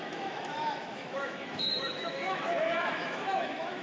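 Several voices of people talking and calling out in a large gymnasium hall. A brief high steady tone sounds about two seconds in.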